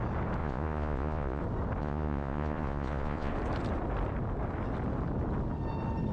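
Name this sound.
wind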